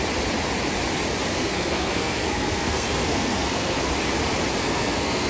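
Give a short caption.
River rapids rushing in white water.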